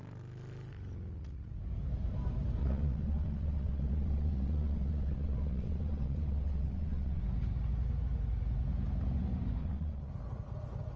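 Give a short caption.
Harley-Davidson motorcycle engine running on the road.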